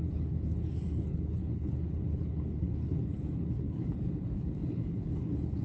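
Steady low rumble of a Boeing 737 airliner's jet engines and rushing air, heard from inside the cabin during the climb after takeoff.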